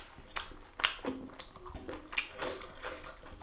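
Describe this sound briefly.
A person chewing beef innards.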